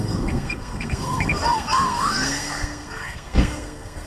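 A model aircraft's small motor winds up in pitch a little over two seconds in, then holds a steady note. Wavering whistle-like tones come before it, there is a single knock near the end, and wind rumbles on the microphone throughout.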